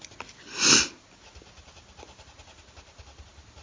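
A short burst of breath close to the microphone about a second in, then faint scratching of a coloured pencil on paper.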